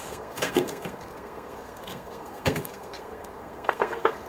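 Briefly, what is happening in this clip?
Scattered sharp wooden knocks and clatters as split firewood is fed into the firebox of a wood-burning steel-drum stove.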